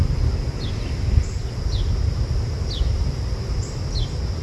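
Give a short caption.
Outdoor insect sound.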